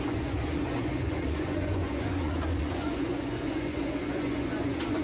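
Chicken pieces deep-frying in a large karahi of bubbling oil, a steady loud sizzle over a low continuous rumble. A single short tick near the end.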